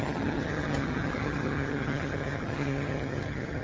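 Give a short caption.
Steady noise of inline skate wheels rolling on asphalt, mixed with wind on the phone's microphone and road traffic passing alongside.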